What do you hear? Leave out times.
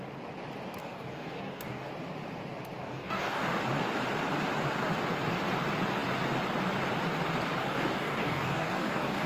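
Stream water rushing down a small rocky cascade.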